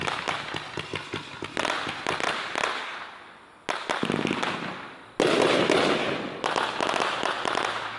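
Brothers 'Sky Wide' 500 g fireworks cake firing rapid shots, each a sharp crack. There is a brief lull about three and a half seconds in, then a louder, denser volley a second and a half later that dies away near the end as the cake finishes.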